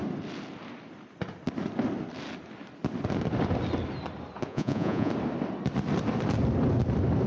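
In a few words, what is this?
fireworks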